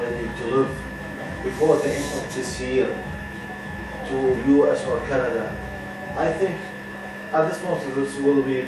:jaramanah: :nashwang about unhcr and general support for iraqi refugees: - twentyfive